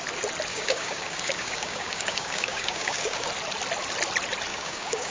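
Shallow water from a karst resurgence spring running over gravel: a steady trickling and babbling with small gurgles.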